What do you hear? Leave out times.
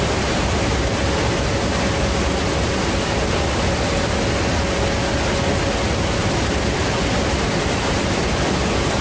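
Steady rush of wind and aircraft engine noise in the cabin of a transport aircraft in flight, its paratroop door open, with a faint steady hum.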